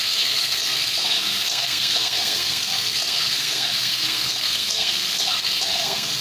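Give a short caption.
Chopped onions sizzling in hot oil in a kadhai over a cumin tempering.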